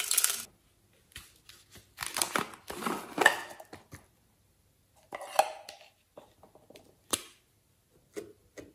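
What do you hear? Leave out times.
Small plastic toy containers being opened and handled: sharp clicks, snaps and taps.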